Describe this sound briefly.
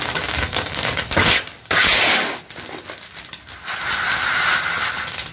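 Black chickpeas being stirred through hot roasting sand in a large kadhai with a long metal paddle.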